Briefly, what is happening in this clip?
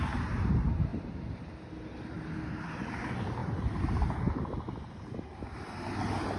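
Wind rumbling on the microphone of a moving bicycle, with cars on the road alongside whooshing past.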